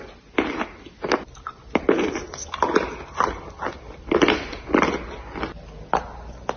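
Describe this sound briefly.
Close-up biting and chewing of pieces of white chalk.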